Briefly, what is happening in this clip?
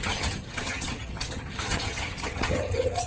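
Plastic packaging of a diaper pack crinkling and rustling as it is pulled open by hand.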